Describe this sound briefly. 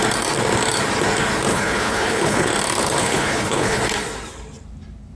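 A silicone spatula scraping and folding soft cream in a glass bowl, with faint clicks and squelches.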